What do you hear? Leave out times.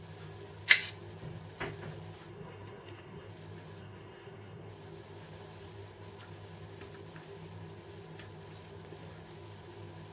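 Steady low mechanical hum.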